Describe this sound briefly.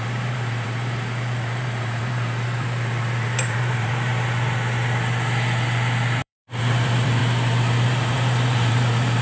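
Steady fan hum.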